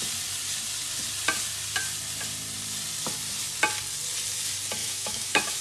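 Shredded confit duck with onion and shallot sizzling in duck fat in a pan, stirred with a utensil that clicks against the pan about eight times at irregular intervals.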